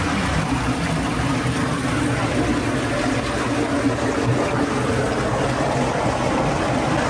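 Steady rushing and churning of hot sulphur spring water welling up into a rock pool inside a cave.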